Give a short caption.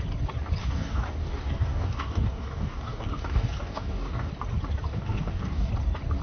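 Steady wind rumble on the microphone over a choppy lake, with small wind-driven waves lapping and trickling.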